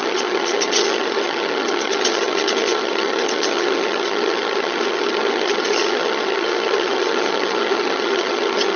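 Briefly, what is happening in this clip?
Small scraping and clicking sounds of a utensil stirring thick lip gloss base and teal pigment powder in a bowl, scattered irregularly over a steady hum.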